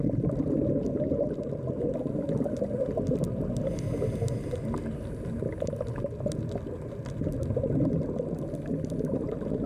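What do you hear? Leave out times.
Muffled underwater sound through a camera's waterproof housing.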